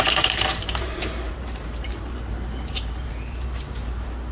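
A quick run of small clicks and rattles from a tape measure and metal edge trim being handled on a stone countertop, then a few faint ticks during quiet handling.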